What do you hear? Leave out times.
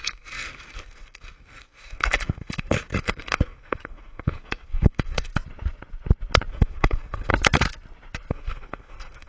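Irregular clicks, knocks and scraping rustles from a collar-mounted GoPro camera and its case as the dog moves, with fur brushing against the case. The noise comes in spells, with quieter pauses in between.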